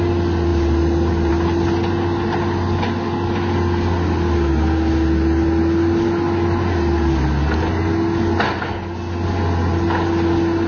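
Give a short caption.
John Deere skid-steer loader's diesel engine working under load with a steady whine while it pushes over a tree stump.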